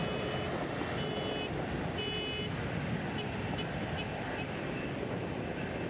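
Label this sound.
jet engine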